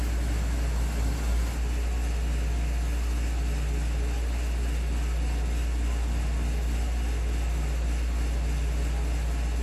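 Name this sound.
rumble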